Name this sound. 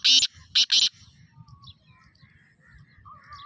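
black francolin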